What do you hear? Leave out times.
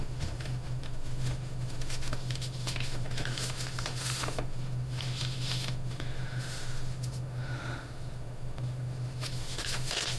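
Something crinkly being handled: irregular short rustles and crinkles, over a steady low hum.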